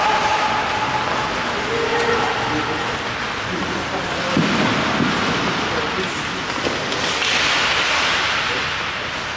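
Ice skates scraping and carving across a bandy rink, a loud steady hiss that swells about three quarters of the way through, with players' voices echoing in the arena.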